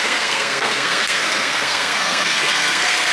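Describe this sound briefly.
Model train diesel locomotive running on the track.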